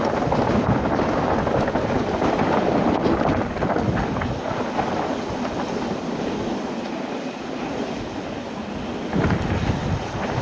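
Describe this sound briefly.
Mountain bike riding a dry, loose dirt jump trail: tyre noise on the dirt and rattling from the bike, with wind on the microphone.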